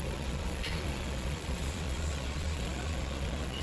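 Steady low background rumble, with a faint click about a second in and another click near the end.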